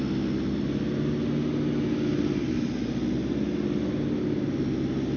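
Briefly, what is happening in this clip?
A vehicle engine running with a steady drone.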